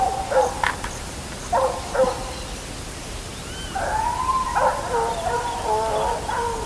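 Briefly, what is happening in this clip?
Boar-hunting dogs whining and yelping, many short, high calls overlapping.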